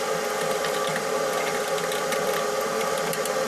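Steady mechanical hum with several held tones. Over it come a few light metallic clicks, mostly near the end, as hand tools work on a brass solenoid valve that is being reassembled.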